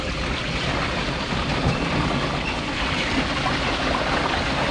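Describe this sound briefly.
Mobility scooter rolling along a wet, slushy footpath.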